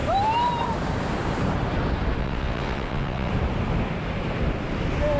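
Whitewater rapids rushing and crashing around an inflatable raft running through them, with wind and spray buffeting the microphone.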